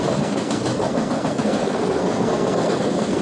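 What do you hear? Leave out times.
Freight cars of a passing freight train rolling by at speed. Their steel wheels clatter over the rail joints in a loud, steady rumble with rapid clickety-clack.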